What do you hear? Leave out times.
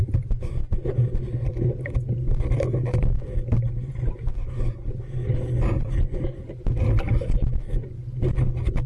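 Underwater handling noise from a dive handcam in its housing: a continuous, uneven low rumble with frequent small knocks and scrapes as the housing rubs and bumps against the diver's gear.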